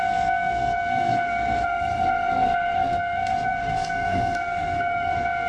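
Japanese level-crossing warning bell ringing steadily, a little over two strokes a second. A KiHa 47 diesel railcar runs underneath it with a low rumble.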